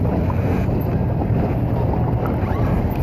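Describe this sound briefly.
Steady wind rumbling on the microphone, mixed with water sounds from a pedal boat moving across a lake.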